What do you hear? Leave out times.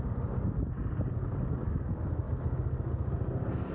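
Vespa scooter engine running while riding, a steady engine note with road noise.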